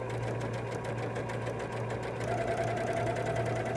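Electric sewing machine stitching a hem at a steady speed, a fast even run of needle strokes over a low motor hum; a steady higher whine joins about halfway through.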